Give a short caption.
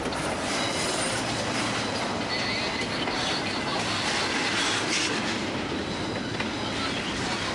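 CSX double-stack intermodal freight train's well cars rolling past close by: a loud, steady rumble of steel wheels on rail with clickety-clack, and a faint high wheel squeal now and then.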